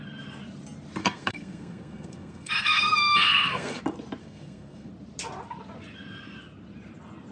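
A rooster crowing once, one long call about three seconds in, over a few light clicks and knocks of a metal speed square and pen being handled on a wooden board.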